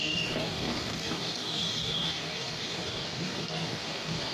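Chopped garlic and ginger sizzling steadily in hot oil and ghee in a nonstick pan, with a few light strokes of a silicone spatula at the start.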